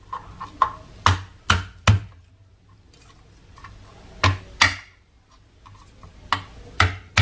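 Kitchen knife striking a plastic cutting board as garlic cloves are smashed and chopped: about ten sharp knocks in three quick bunches, with short pauses between.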